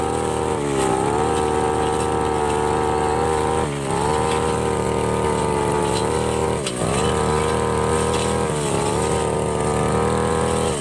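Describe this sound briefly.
Backpack brush cutter with a metal blade, its small engine revving up and dropping back again and again as the blade cuts through thick grass and cassava stems.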